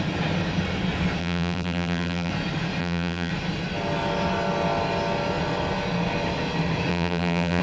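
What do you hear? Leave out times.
Empty covered hopper cars of a freight train rolling past, a steady rumble of wheels on rail.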